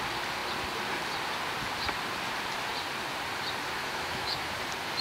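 Steady outdoor background hiss, with a faint short high chirp repeating about every three-quarters of a second.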